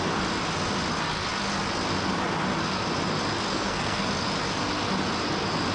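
Pneumatic air hammer of a DIY planishing hammer buzzing in rapid blows against a welded sheet-steel cab roof seam, stretching the sunken weld to smooth it out; it stops near the end.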